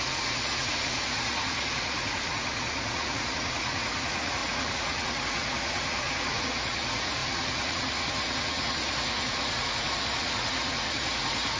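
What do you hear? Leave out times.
Large vertical band sawmill running steadily, its blade ripping lengthwise through a teak log fed on the carriage.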